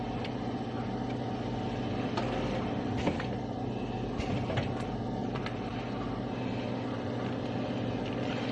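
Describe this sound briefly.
Fries packaging machine running steadily, a mechanical hum with constant tones, broken by a few scattered sharp clicks.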